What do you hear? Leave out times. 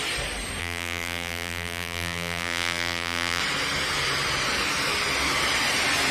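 John Deere pulling tractor's engine running flat out under load as it drags the weight sled down the track, getting louder over the run.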